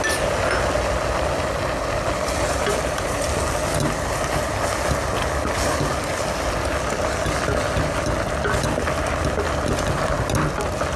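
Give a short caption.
Capsicum, onion and tomato with masala paste sizzling in an oiled steel pressure cooker while being stirred with a spoon, the spoon knocking and scraping against the pot in irregular clicks over a steady sizzle.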